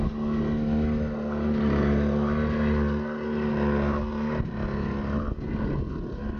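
Small motor of a DIY micro motor boat running steadily under way, a steady engine drone with a brief dip about two-thirds of the way through.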